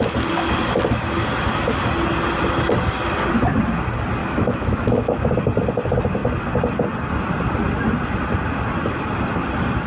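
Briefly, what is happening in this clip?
A local train running along the track, heard from inside the carriage.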